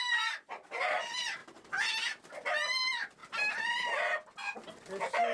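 Chickens screaming in alarm as they are grabbed and caught by hand: loud, drawn-out squawks, about six in a row, one after another.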